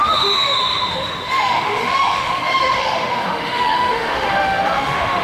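High-pitched girls' voices calling and cheering in long, held shouts, with the thuds of a volleyball being hit during a rally.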